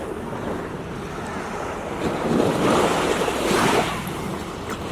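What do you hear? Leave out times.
Small waves washing onto a sandy shore.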